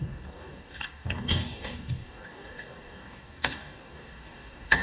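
Ratcheting hand pipe threader on a stainless steel tube, giving a few irregular metallic clicks and knocks as the handle is worked with the ratchet flipped to back the die off and clear chips from the freshly cut threads. The sharpest clicks come near the end.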